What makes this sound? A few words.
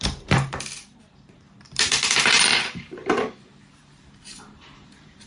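washer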